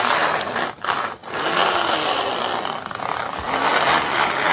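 Small plastic toy car's wheels and gear mechanism rattling as it is pushed back and forth along the floor by hand, with two brief pauses about a second in.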